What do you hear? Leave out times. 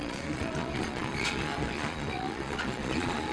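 Indian Railways passenger coaches rolling past at close range, the wheels running over the track in a steady loud rush.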